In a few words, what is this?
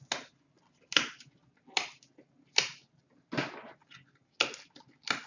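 card handling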